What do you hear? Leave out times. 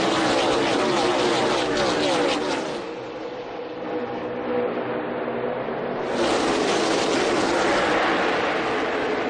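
A pack of NASCAR Cup Series stock cars racing at full throttle, their V8 engines blending into one dense sound whose pitches rise and fall as cars pass.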